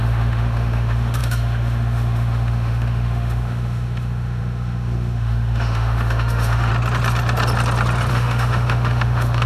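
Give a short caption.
Diesel engine of a Komatsu D20A crawler bulldozer running steadily while the dozer works soil, a low even drone with a rougher rattle laid over it for much of the time.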